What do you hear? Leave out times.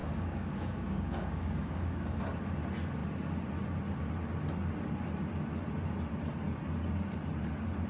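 Steady low machine drone in a kitchen, with a few light knocks of knives on plastic cutting boards as raw chicken is cut up.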